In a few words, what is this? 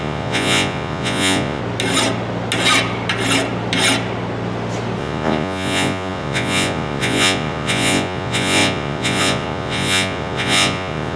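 file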